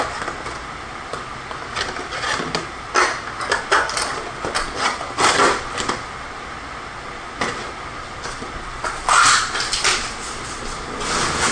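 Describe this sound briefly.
Trading cards being handled in plastic sleeves and holders, with foil packs set down on the table: scattered rustles, crinkles and light clicks of plastic and foil.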